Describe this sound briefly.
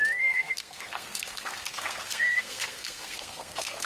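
Bare feet splashing and sloshing through shallow muddy water, with twigs and leaves crackling among many sharp little clicks.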